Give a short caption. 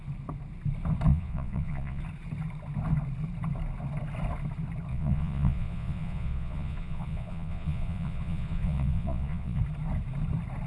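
Water rushing and splashing against the hull of a Hobie Adventure sailing kayak moving fast through choppy water, with wind rumbling on the microphone. Short, uneven splashes come throughout.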